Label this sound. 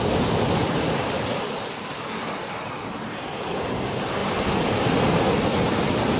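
sea waves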